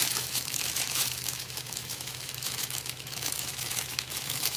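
Clear nylon storage bag around a paper-wrapped fish crinkling and crackling as it is handled to work the air out. A steady low hum runs underneath.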